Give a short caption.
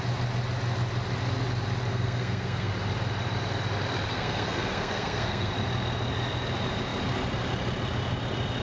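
Diesel engines and tyres of a slow-moving column of heavy military vehicles, led by a sixteen-wheel MZKT-79221 missile launcher carrying its ICBM canister, with a steady deep engine drone.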